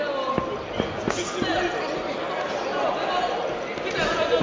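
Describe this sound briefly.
Amateur boxing bout: dull thuds of gloved punches and footwork on the ring floor, a few of them sharper, under the voices and shouts of the crowd.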